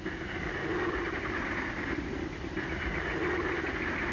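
An engine running with a steady drone.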